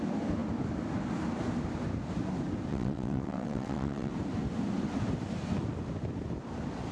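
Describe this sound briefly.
Steady jet roar from a formation of nine BAE Hawk T1 jets passing overhead, mixed with wind buffeting the microphone.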